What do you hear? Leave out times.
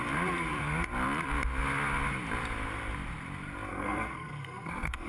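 Motocross bike engine revving up and down again and again as it accelerates and shifts on a dirt track, heard from a helmet-mounted camera.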